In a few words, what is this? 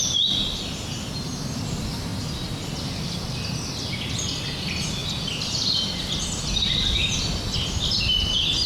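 insect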